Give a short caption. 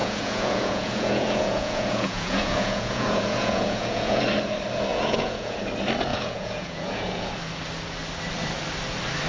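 Several motorboat engines running, their pitch swelling and falling a few times as the boats throttle and pass, over a steady wash of water and wind noise.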